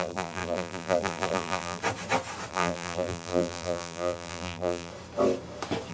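Disinfectant wipe rubbed quickly back and forth along the seam between a shower wall and the shower floor, a faint scrubbing of many short strokes.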